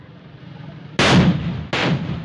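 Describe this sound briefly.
Firecrackers exploding one after another: about fifteen loud bangs at irregular intervals, each ringing out briefly.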